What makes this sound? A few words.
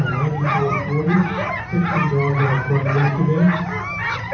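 sled dogs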